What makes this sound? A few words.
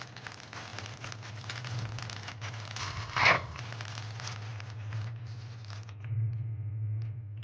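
plastic bag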